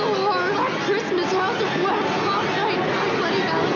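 Indistinct talking voices, with no other clear sound standing out.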